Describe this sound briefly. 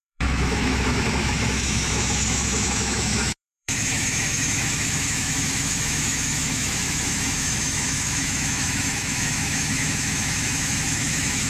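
John Deere 2066 combine harvester running steadily, heard through several edit cuts.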